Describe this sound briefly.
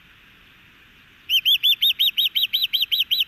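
Osprey calling.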